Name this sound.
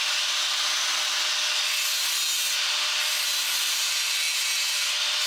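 power sander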